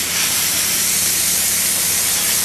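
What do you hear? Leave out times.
High-pressure jet hissing steadily as it blasts the scales off a salmon before it is cleaned.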